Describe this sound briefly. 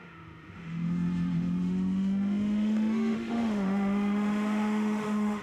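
Skoda Favorit rally car's four-cylinder engine revving hard.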